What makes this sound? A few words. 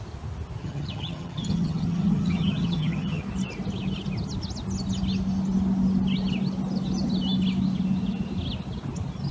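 chirping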